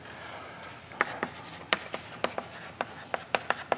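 Chalk on a blackboard as something is written: a quiet run of irregular sharp taps and short scrapes, starting about a second in.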